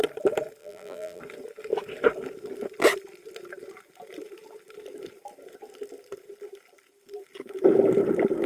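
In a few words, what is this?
water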